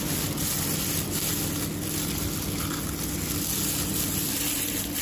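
Spoon stirring rice mixed with seaweed flakes in a plastic bowl: faint soft scraping with a few light taps, over a steady low background hum.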